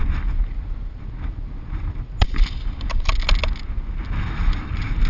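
Low rumble of wind on the microphone with rustling movement noise, broken by one sharp crack about two seconds in and a quick run of clicks about a second later.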